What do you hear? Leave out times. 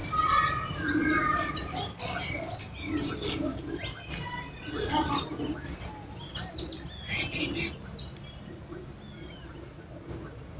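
A chorus of many birds chirping and calling from a roost tree, dense and overlapping through the first part.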